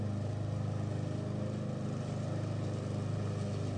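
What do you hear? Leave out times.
Honda HRX217 walk-behind lawn mower engine running steadily while mowing thick grass.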